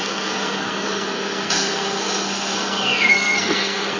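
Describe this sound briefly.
A steady, low motor hum, like an engine running.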